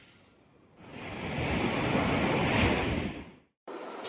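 A metal ball scoop being pushed and turned into coarse wet beach sand: a gritty rushing crunch that swells over about two seconds and then cuts off short.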